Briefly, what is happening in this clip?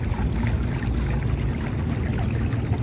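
Fountain water bubbling up from a small jet and splashing into a shallow pool: a steady rush and trickle of water.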